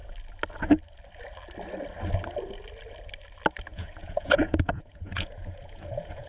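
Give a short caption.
Water heard with the camera under water: muffled sloshing and gurgling with bubbling, broken by many irregular knocks and low thumps.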